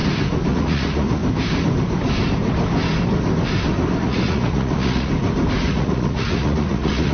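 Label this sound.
steam train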